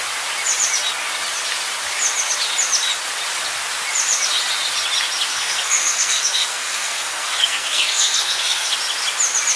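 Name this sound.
birds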